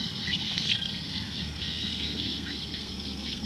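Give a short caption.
Outdoor bush chorus: many birds chirping and calling in a dense, continuous patter over a steady high-pitched insect drone.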